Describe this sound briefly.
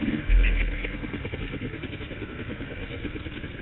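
Single-cylinder Yamaha ATV engine heard from the rider's seat while riding a sandy trail.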